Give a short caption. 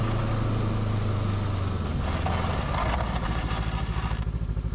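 Small vehicle engine running at a steady pitch while travelling across the ice, heard from on board.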